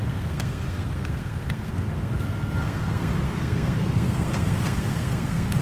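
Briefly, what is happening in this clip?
Steady street traffic noise.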